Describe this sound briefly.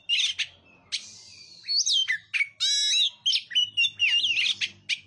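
Oriental magpie-robin singing loudly.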